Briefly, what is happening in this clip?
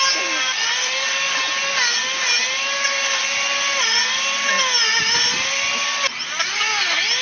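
Ryobi 40V Expandit battery string trimmer running at speed, its electric motor whining steadily over the hiss of the line slashing through tall weeds and grass. The whine dips in pitch now and then as the line bites into thick growth.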